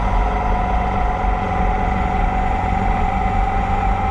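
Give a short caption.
Motorcycle engine running steadily at cruising speed, with a heavy low rumble of wind noise on the microphone.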